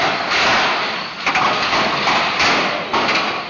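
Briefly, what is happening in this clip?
A pack of radio-controlled stock cars racing on a concrete floor: motors and tyres running continuously, with frequent irregular knocks and bangs as the cars hit each other and the steel track edging.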